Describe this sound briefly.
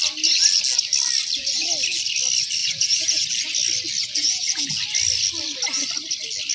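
Outdoor ambience: a dense, continuous high-pitched chirping, with faint scattered voices underneath.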